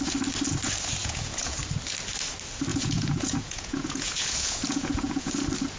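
Three-week-old Border Collie puppies play-fighting: quick scrabbling and rustling of paws on a blanket and newspaper, with a few short low grumbles up to about a second long.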